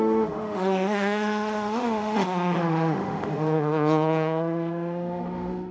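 Ford Fiesta rally car's engine at full revs through a corner. The engine note holds high, steps down a little under half a second in, wavers up and down through the middle, then falls steadily as the car pulls away.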